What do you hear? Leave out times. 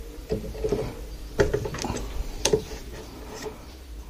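Irregular small metallic clicks and taps as parts of a small cast prayer-bead lathe's tailstock drill chuck and tooling are handled and fitted by hand.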